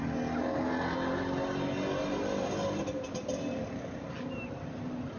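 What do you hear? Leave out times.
Passing road traffic.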